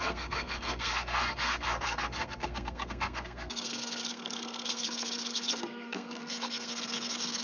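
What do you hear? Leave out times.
A wooden frame being hand-sanded, the sanding pad rubbed back and forth in quick, even strokes.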